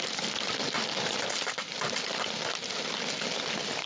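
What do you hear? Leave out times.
Water spraying from a garden hose and pattering on leafy vegetables, a dense crackle of small drops.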